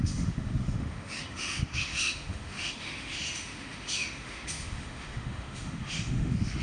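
A flock of green parrots calling: many short, quick calls, some overlapping, over a low rumble.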